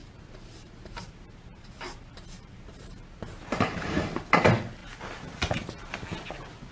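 A large paintbrush stroking black paint onto a stretched canvas: soft scratchy brushing, with a few louder strokes about halfway through.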